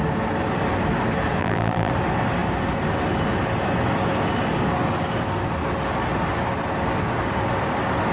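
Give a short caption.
A train moving along the station platform: a steady rolling rumble and hum, with the wheels squealing at intervals.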